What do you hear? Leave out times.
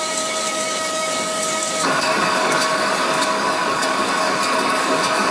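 Vertical turning center cutting SCM430 steel with carbide insert tools: a steady machine whine over a hiss of cutting noise.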